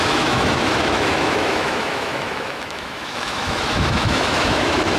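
Small Black Sea waves washing onto the beach, the wash swelling, ebbing and swelling again. Wind gusts buffet the microphone about four seconds in.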